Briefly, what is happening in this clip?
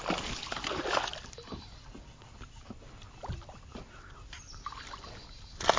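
A hooked bass thrashing and splashing at the water surface, settling into quieter sloshing as it is played toward the kayak.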